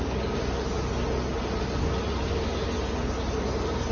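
A steady buzzing hum, even in level throughout, like a small machine or electrical appliance running.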